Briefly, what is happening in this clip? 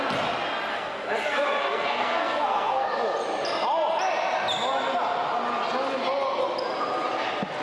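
A basketball bounces a few times on a hardwood gym floor, echoing in the large gym, against the overlapping chatter and shouts of many voices.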